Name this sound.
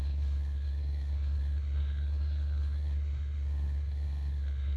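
RV engine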